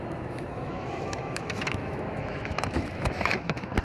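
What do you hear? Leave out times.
Steady noisy ambience of a public hall with no clear single source.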